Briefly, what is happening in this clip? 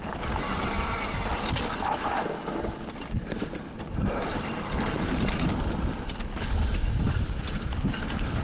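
Mountain bike riding down a dirt trail: tyres rolling over dirt and roots, with the bike rattling over bumps and wind rumbling on the microphone.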